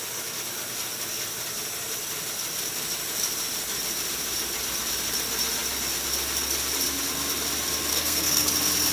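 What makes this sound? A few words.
bandsaw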